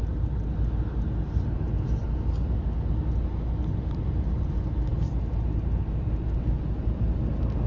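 Car driving at motorway speed, heard from inside the cabin: steady low tyre and engine noise.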